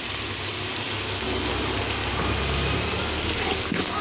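Diced carrot, onion, garlic, bell pepper and pork sizzling steadily in hot oil in a pan, with a wooden spatula scraping and clicking against the pan a few times near the end as the vegetables are stirred.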